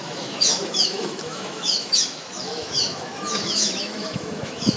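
Small birds chirping: short high calls that fall in pitch, repeated a few times every second.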